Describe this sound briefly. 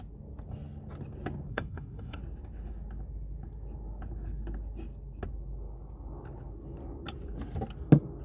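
Plastic dashboard trim clicking and rattling as the FJ Cruiser's gauge pod and its cover are handled and unclipped from the dash: irregular sharp clicks.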